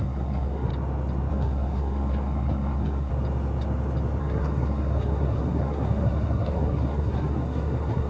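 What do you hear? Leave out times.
Steady engine and tyre drone heard from inside a vehicle moving at highway speed.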